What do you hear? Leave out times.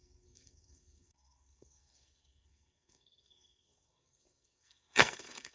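Sharp cracks and knocks of wood being worked by hand: branches snapping and logs knocking together as they are fitted into place.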